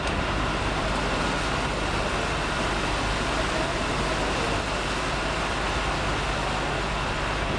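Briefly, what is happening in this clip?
Steady rumble and hiss of a large ferry's engines and propeller wash churning the water as the ship moves off from its dock, with a faint steady whine over it.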